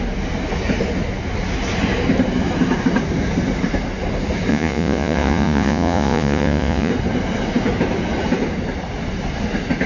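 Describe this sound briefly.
Container freight train's wagons rolling past close by at speed, a loud, steady rumble of steel wheels on the rails.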